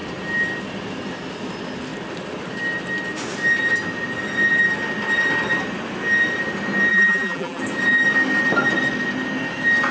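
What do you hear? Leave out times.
Freight wagons rolling slowly past, steel wheels rumbling and clanking over the rail.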